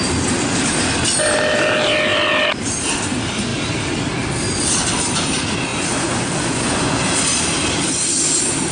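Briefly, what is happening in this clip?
Double-stack intermodal freight cars rolling past close by: a steady rumble and clatter of steel wheels on the rails.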